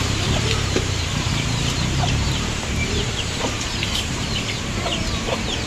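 Chickens clucking faintly, with scattered short chirps over a low steady rumble.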